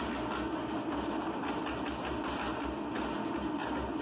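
Concrete mixer running, its drum turning a wet load of water, lime and additives for plaster mortar: a steady mechanical drone with a light, irregular rattle.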